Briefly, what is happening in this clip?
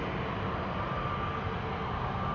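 Jet engines of an SAS Airbus A320neo-family airliner taxiing at low thrust: a steady whine with two held tones over a rushing hiss.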